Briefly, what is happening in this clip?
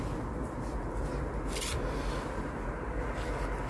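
A hand tool scraping lime mortar in the joints between the cobbles and bricks: soft, scratchy scrapes with a handful of sharp clicks.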